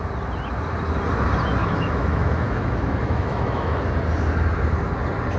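Wind buffeting the microphone: a steady low rumbling noise, with a few faint high chirps in the background.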